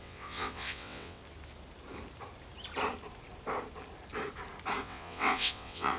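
Two dogs play-fighting, one mouthing the other's neck, with quick breathy panting and huffing in short bursts about every half second, growing busier after about three seconds.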